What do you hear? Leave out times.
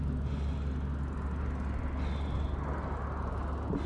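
Road traffic on a multi-lane street: engines and tyres running steadily.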